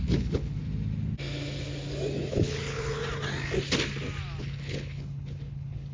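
Large brushless RC trucks running and jumping, with a steady low hum and a few sharp thuds of landings. The loudest thud comes about two and a half seconds in and another about a second later.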